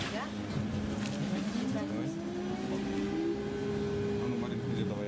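Trolleybus traction motor whining as the vehicle accelerates, heard inside the passenger cabin. The whine rises in pitch about one and a half seconds in and then holds steady, over a constant low hum and road noise.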